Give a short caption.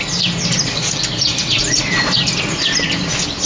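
Birds chirping and singing, with many short sharp clicks from a knife slicing chilli and fresh ginger, the slices dropping into a stone mortar.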